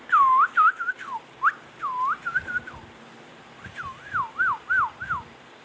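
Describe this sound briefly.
Indian ringneck parakeet whistling: a run of swooping, dipping whistled notes, a short pause.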